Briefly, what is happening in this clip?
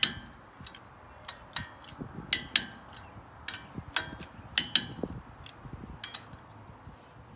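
Ratchet wrench and socket clicking in short irregular runs with a metallic ring as the wheel spacer's lug nuts are tightened onto the hub, ending with one louder click.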